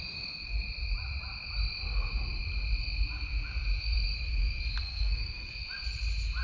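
Steady chorus of insects trilling as two constant high-pitched tones, over a low rumble.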